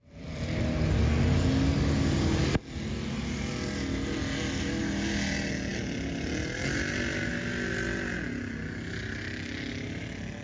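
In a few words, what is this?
truck engine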